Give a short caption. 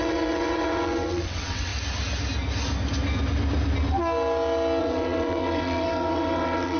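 Diesel freight locomotive's air horn sounding a run of blasts over the engine's low drone as it passes; the last four go long, long, short, long, the grade-crossing signal.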